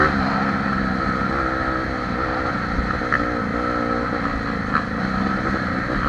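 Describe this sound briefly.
Honda CRF150R dirt bike's single-cylinder four-stroke engine running on a trail ride, its revs rising and falling with the throttle.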